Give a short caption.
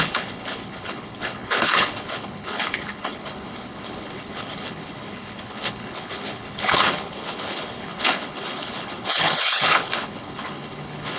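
Skunk scratching and rustling about inside a box as it hunts crickets: irregular short scrapes and rustles, a few louder scrabbles among quieter ones.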